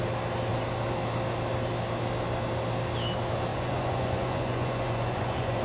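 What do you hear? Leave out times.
A steady low hum over a noisy background.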